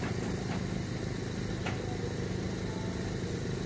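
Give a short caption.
Komatsu long-reach excavator's diesel engine running steadily under digging load, with a constant low hum.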